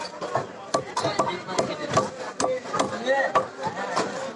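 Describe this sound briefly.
Climbing perch being scaled by hand against a boti blade.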